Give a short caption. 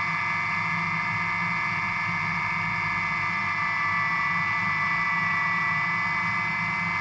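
A drone's motors and propellers spinning steadily at idle while it sits on the ground, a steady whine of several tones.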